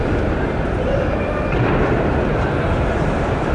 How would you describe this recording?
Recorded with a pair of DPA 4060s and a Marantz PMD661